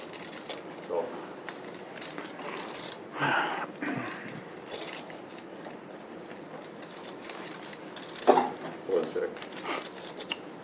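Poker chips clicking lightly and irregularly as they are handled at the table, with faint murmured voices in the background.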